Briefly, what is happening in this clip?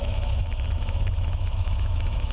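Motorcycle cruising steadily at highway speed: a continuous low engine rumble mixed with wind rush on the handlebar-mounted camera's microphone.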